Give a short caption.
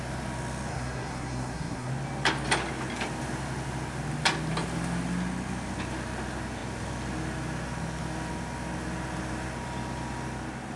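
John Deere compact excavator's diesel engine running steadily, its note rising and falling a few times as the arm works, with about half a dozen sharp clanks as it digs.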